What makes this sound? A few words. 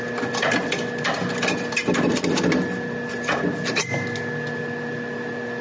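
power tool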